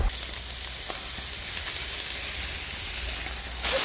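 Shashlik of meat and salted pork fat sizzling on skewers over wood embers, a steady hiss. A brief louder rush of noise comes near the end.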